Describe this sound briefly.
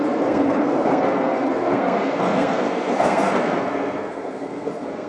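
Madrid Metro 8400-series electric train running through an underground station without stopping: its rumble builds as it comes out of the tunnel and is loudest while the cars pass the platform.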